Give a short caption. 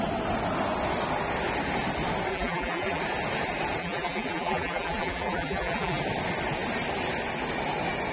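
An express train hauled by an electric locomotive passing at speed without stopping.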